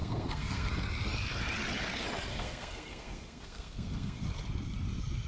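Arrma Mojave 8S RC car's brushless motor and drivetrain whining as it runs, swelling and fading again around the middle, over a steady rumble of wind on the microphone.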